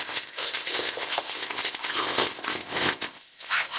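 Perfume packaging handled by hand while unwrapping a perfume box: a dense run of small crackles and rustles that thins out near the end.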